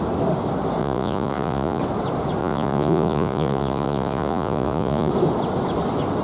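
Steady low rumble of distant jet engines across an airfield, with faint, quick high chirps of birds scattered over it.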